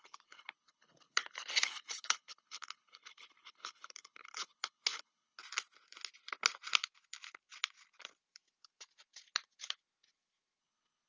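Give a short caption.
A sheet of paper being folded and creased by hand into an origami box: irregular crinkling and rustling with crisp snaps of creases.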